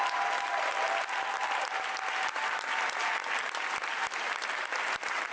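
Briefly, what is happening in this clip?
Audience applauding.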